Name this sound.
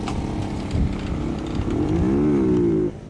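bird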